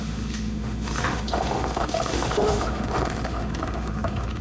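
A thin stream of coconut milk trickling and splashing steadily into a stainless steel bowl full of milk, as it drains from the strainer. One brief louder knock sounds a little past halfway.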